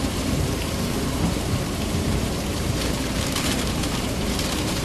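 Steady sizzling of chicken frying on a flat-top griddle, briefly louder about three and a half seconds in.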